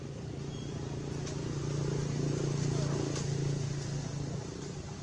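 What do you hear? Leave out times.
A motor vehicle passing at a distance.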